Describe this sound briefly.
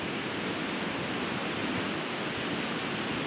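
Ocean surf breaking and washing up a beach: a steady rush of waves.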